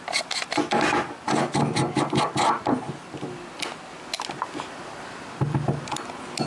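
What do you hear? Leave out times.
Handling noise from a Kadosh K-402M wireless microphone being picked up and worked by hand.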